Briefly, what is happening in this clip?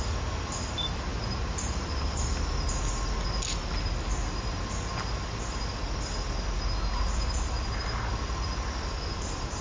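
Insects chirping outdoors at night.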